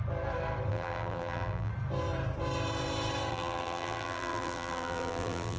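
An air horn of several tones at once sounds two blasts, the second longer and sagging in pitch as it dies away. Heavy wind rumble on the microphone runs under it.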